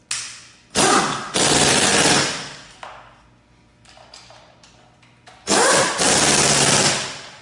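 Impact wrench hammering on engine cylinder head bolts through a 1/2-inch drive swivel impact socket: a short blip, then two bursts of about a second and a half each, a few seconds apart.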